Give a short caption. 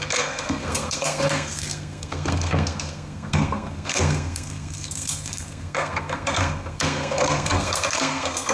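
Irregular clicks, knocks and rattles of close handling while a hand plays with a cat and a wand toy, over a steady low hum.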